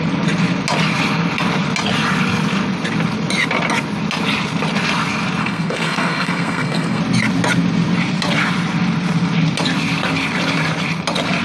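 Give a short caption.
Metal ladle stirring potato Manchurian balls through thick sauce in a steel kadhai, knocking and scraping against the pan at irregular intervals over a faint sizzle.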